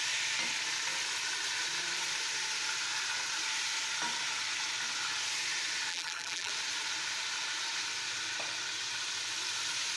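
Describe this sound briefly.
Chicken pieces frying in hot oil in a deep pot, a steady sizzle, with a wooden spoon stirring and turning them now and then.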